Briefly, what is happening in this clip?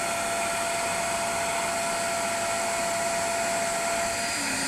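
A 1000-watt STARQ wet and dry vacuum cleaner running steadily, sucking the freshly sprayed fabric roof lining of a car through a clear upholstery nozzle. It makes a loud, even rush with a steady whine whose tone breaks and shifts now and then as the nozzle moves.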